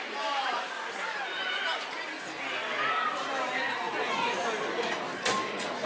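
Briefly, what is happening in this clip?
Several voices talking over one another: pitch-side chatter from spectators and players at a football match, with a few sharp knocks.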